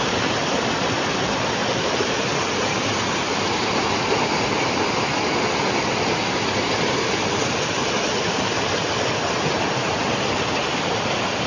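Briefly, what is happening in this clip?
Stream water flowing in a steady rush.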